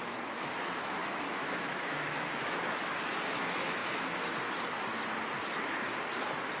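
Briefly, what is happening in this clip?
River water rushing steadily through a concrete-walled channel, an even rushing noise with a faint low hum of distant traffic beneath it.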